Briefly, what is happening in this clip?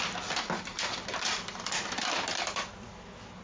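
Irregular run of light knocks and taps as avocados and vegetables are set down and shifted on a wooden cutting board.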